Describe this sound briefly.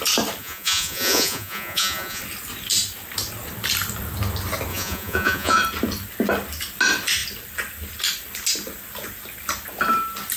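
Spoons clinking and scraping against ceramic bowls while two people eat curry, with irregular small taps and clicks and some chewing and slurping.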